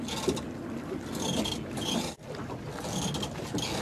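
Wind and water wash around a boat on open water: a steady hiss with brighter surges that come and go about every second and a half. It cuts out briefly a little past halfway.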